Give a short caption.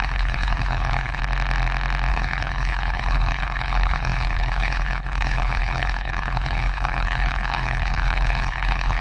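Racing kart engine idling steadily while the kart stands still, with no revving or change in pitch.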